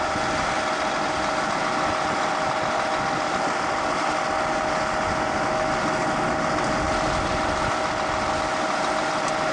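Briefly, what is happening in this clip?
Crane lorry's diesel engine running steadily to power its knuckle-boom crane, with a steady whine of several held tones over the engine noise.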